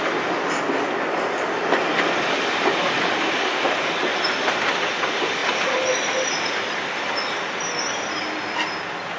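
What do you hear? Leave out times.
Passenger coach wheels running on the track, heard from an open coach window.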